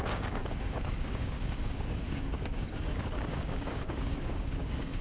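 Wind blowing on the microphone over the steady running noise of a moving bus.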